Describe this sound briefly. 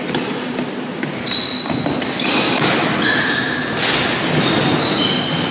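Floorball play in a gym hall: plastic sticks clacking against the ball and each other, with running footsteps and short sneaker squeaks on the sports floor.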